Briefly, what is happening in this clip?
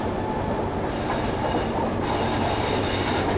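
First Great Western InterCity 125 high-speed train running past over curved track and points.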